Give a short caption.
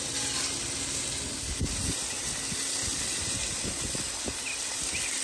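Hamburger patties on tortillas sizzling on a hot Blackstone flat-top griddle, a steady even hiss.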